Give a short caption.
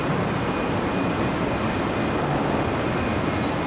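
Steady machinery noise from a distant heavy-industry plant: a continuous, even din with a thin, steady high whine and a low hum running through it.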